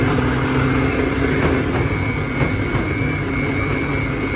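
Countertop electric blender running steadily with a high motor whine over a lower hum, cutting off near the end; a few light clicks along with it.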